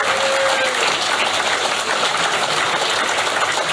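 A large indoor audience applauding, with dense, steady clapping that holds at the same level throughout.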